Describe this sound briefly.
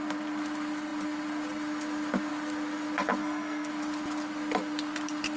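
Scattered metallic clicks and clinks of Vespa Cosa clutch parts, the steel clutch basket and clutch plates, knocking together as they are handled and fitted, over a steady low hum.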